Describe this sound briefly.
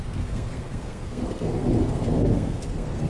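Rain falling steadily.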